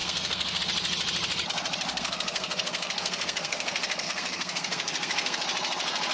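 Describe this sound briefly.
Old stationary diesel engine running steadily with a fast knocking beat, driving a belt-driven irrigation water pump.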